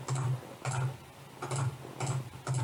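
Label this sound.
computer mouse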